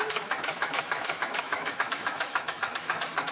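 Rapid, steady rattling clatter of about ten knocks a second, with a short bit of voice near the start.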